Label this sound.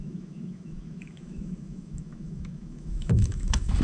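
kayak handling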